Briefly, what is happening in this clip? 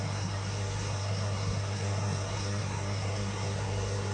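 Neakasa P0 Pro pet grooming vacuum running on its medium suction setting: a steady motor hum with a whine held at one pitch.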